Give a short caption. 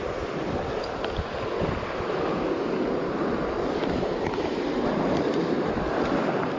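Sea surf breaking and washing over shoreline rocks, a steady rushing that swells and ebbs with each wave, with wind on the microphone.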